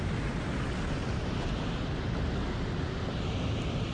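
Steady rush of churning river water pouring off a dam spillway, with wind buffeting the camera microphone.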